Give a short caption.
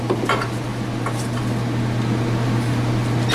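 Metal clicks, knocks and scrapes as a suspension bolt is worked by hand into the rear upper control arm bushing and knuckle of a 2016-2021 Honda Civic.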